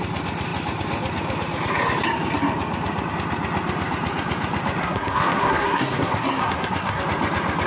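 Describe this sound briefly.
Single-cylinder diesel engine of a pile-boring rig running steadily with a fast, even chugging as it drives the rig's belt and winch drum.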